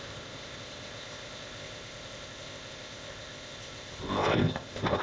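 Steady hum of a room air conditioner. About four seconds in, a quick run of sharp knocks and clatter as the wooden ruler and the plastic action figure are handled on the tabletop.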